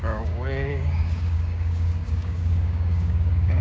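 A voice speaks briefly in the first second, over a steady low rumble.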